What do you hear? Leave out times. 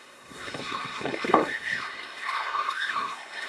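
Fishing reel being wound as a baited crab-net trap is hauled up out of the sea.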